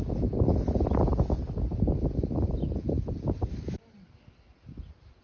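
Wind buffeting the phone's microphone, a gusty, rumbling noise that cuts off suddenly about three and a half seconds in, leaving only faint outdoor background.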